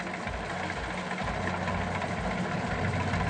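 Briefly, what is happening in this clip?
Kubota DC70 rice combine harvester running steadily as it cuts and threshes rice; its diesel engine gives a loud, even, pulsing drone.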